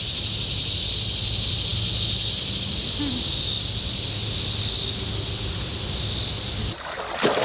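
A summer insect chorus that swells and fades about once a second over a low steady rumble. Near the end it cuts off and water splashes as a German shepherd wades through a creek.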